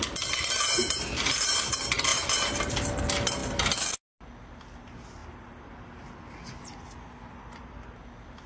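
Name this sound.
kitten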